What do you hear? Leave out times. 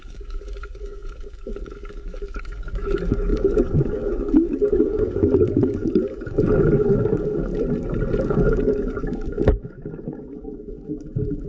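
Underwater sound picked up through an action camera's waterproof housing: a dense, muffled low rumble of moving water, with scattered sharp clicks and knocks and a faint steady hum in the background.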